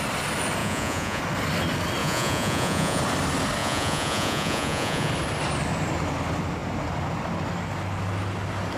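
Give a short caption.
Road traffic at a busy intersection: cars, a city bus and a semi truck driving past and idling, with a steady low engine drone.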